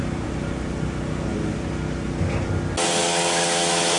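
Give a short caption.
Power tools running.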